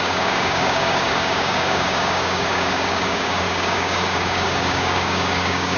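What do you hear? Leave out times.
Laser 230 aerobatic monoplane's piston engine and propeller, heard on board, droning steadily in flight over rushing air noise. The engine note shifts slightly in pitch now and then through the manoeuvres.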